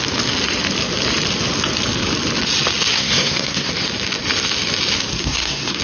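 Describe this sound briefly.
Pacific saury sizzling and crackling on a hot iron griddle.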